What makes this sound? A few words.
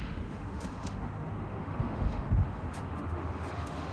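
ambient noise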